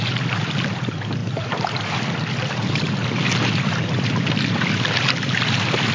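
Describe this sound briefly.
Wind rumbling on the microphone over water splashing and washing along a canoe's hull as it is paddled through choppy lake water.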